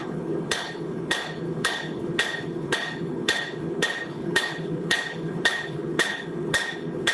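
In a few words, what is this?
hammer and anvil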